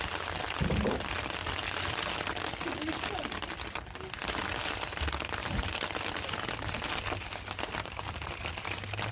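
Heavy rain pattering as a dense crackle of drops, with a dull thump about half a second in and a weaker one near the middle.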